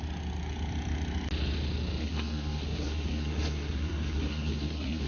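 A car running, with a steady low rumble of engine and road noise.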